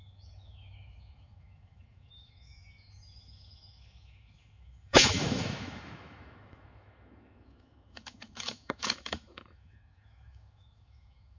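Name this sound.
rifle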